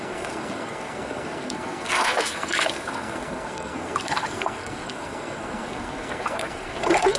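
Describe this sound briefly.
Short, irregular water splashes in shallow water among a heap of submerged ferns and branches, a dozen or so.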